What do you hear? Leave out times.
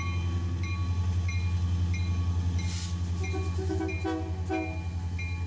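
Diesel-electric freight locomotives, a Union Pacific unit leading and CSX units trailing, passing close by under power with a loud, steady low engine drone.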